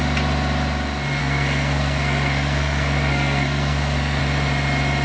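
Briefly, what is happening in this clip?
Kubota BX23S compact tractor's three-cylinder diesel engine running steadily while its backhoe digs a trench.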